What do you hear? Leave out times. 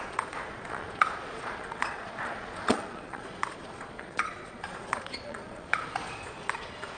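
A table tennis ball being rallied, struck by sandpaper-faced paddles and bouncing on the table.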